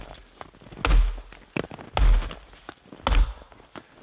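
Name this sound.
axe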